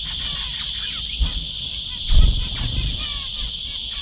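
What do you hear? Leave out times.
Cicadas keep up a steady, high-pitched chorus.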